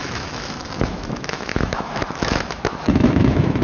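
Dense crackling with many sharp pops over a hiss, swelling louder with a deeper rumble about two and a half seconds in, then thinning to scattered pops toward the end.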